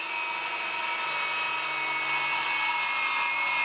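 Ryobi cordless circular saw running at full speed, its blade cutting through a wooden board with a steady high whine.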